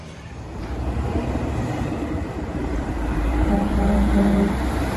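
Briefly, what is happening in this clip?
Semi-truck horns sounding as 18-wheelers pass.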